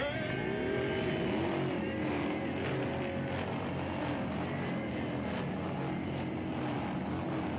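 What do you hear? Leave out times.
Several vehicle engines, motorcycles among them, revving repeatedly, their pitch rising and falling, mixed with a crowd cheering and shouting as the anthem ends.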